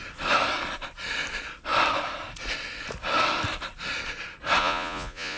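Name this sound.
breathing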